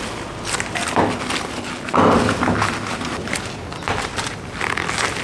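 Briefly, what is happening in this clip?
Gloved hands working a warm, pliable mass of pulled candy on a work table: irregular thumps and sticky slaps as the candy is pressed flat, folded and rolled.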